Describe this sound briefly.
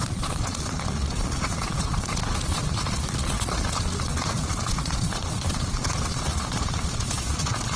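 Small wood fire crackling with scattered pops, over a steady low rumble, with a few louder dull knocks.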